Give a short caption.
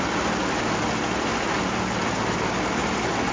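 Twin Pratt & Whitney R-985 Wasp Junior nine-cylinder radial engines of a 1945 Grumman G-21 Goose running steadily, with a loud, even rush of propeller and exhaust noise.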